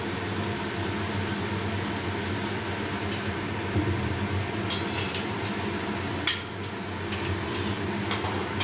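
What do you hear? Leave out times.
Hot oil sizzling around chicken balls deep-frying in an aluminium wok, over a steady low hum. Several sharp clinks of a metal skimmer against the wok stand out.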